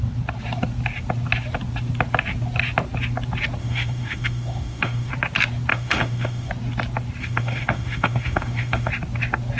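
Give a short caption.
Scattered clicks, taps and short scrapes of a screwdriver and fingers working the screws and steel plate of a plastic handle-and-lock assembly.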